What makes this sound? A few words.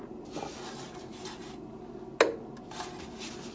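car suspension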